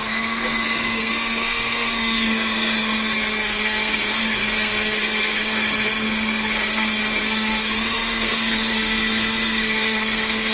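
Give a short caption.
Handheld rotary tool running steadily with a polishing wheel buffing a diecast metal car body.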